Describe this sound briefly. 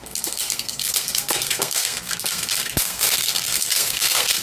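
Hands opening a stethoscope's cardboard box.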